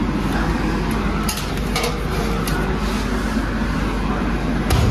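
A metal baking tray going into an oven, with a few light clicks and a thump near the end as the oven door shuts. A loud steady rushing noise runs underneath.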